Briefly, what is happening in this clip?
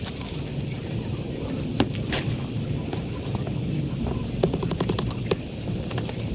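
Irregular rustling and crackling of dry plant debris being cleared from a flower bed.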